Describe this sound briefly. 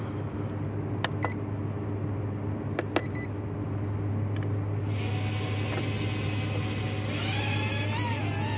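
Small quadcopter's tiny motors whining.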